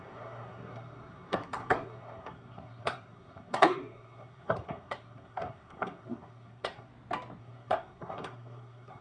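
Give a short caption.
Plastic interior trim on a Ford F-150 SuperCab rear door being worked loose by hand: a string of irregular sharp clicks and snaps as it is prised and its clips give.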